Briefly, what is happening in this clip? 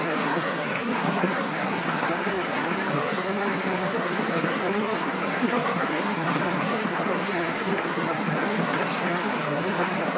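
Shallow, rocky mountain stream flowing over stones, a steady rushing babble heard from right at the water's surface.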